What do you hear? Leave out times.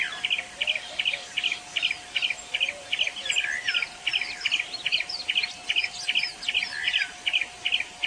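Birdsong ambience.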